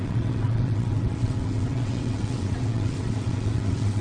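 Detroit Diesel Series 50 engine of a 1995 New Flyer D40LF city bus idling with a steady low hum, heard from inside the passenger cabin.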